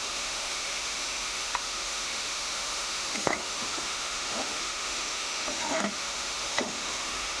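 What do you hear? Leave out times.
Sliced bitter gourd sizzling steadily in hot oil in a pan, with a few short scrapes of a spoon against the pan as the slices are stirred.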